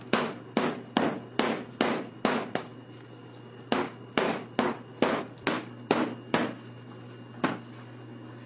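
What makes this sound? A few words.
knocking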